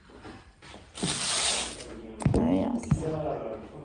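A woman speaking briefly in the second half, after a short hiss about a second in, with two sharp knocks.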